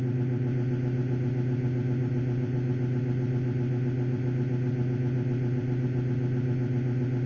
Quiet Car Motor
The sound of a newer car in idle